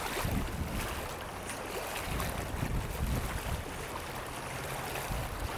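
Fast river current rushing and splashing around a person wading through it, with wind buffeting the microphone as a steady hiss over an uneven low rumble.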